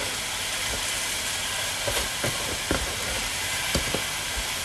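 Food frying in a hot pan with a steady sizzle, and a scatter of light knocks from about two seconds in as handfuls of shredded vegetables and glass noodles are dropped in.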